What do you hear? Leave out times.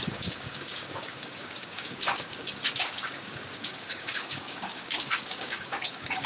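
Hail mixed with rain falling on a concrete rooftop: a dense, irregular patter of sharp ticks from hailstones striking the wet surface, with a few louder hits.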